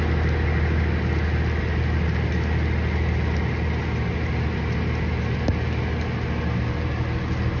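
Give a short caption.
Rain falling.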